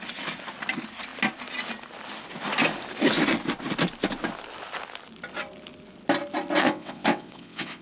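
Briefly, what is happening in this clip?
Titanium folding wood stove being taken out of its nylon carry bag and assembled by hand: rustling of the bag and a string of clinks and knocks of thin metal panels.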